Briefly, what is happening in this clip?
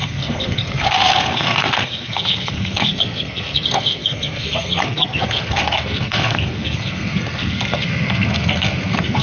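Domestic chicks peeping rapidly and continuously, with adult chickens clucking underneath.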